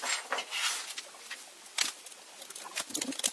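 Light, irregular clicks, taps and scrapes of small aluminium parts being handled as a lever is set onto a model signal box's lever bench, with a quick run of clicks near the end.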